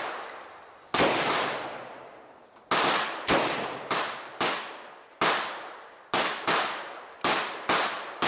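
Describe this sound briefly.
AR-15 rifle shots, about a dozen in an uneven string, each sharp crack trailing off in a long echo.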